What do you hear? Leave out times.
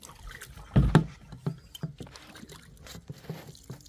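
Small glass tea glasses being rinsed with water poured from a plastic jerrycan, with scattered clinks and knocks as the glasses are handled and set down on a tray.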